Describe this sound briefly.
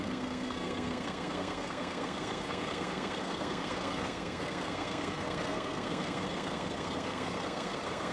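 Heavy diesel engine running steadily at close range.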